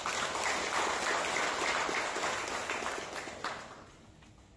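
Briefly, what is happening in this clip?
Crowd applauding.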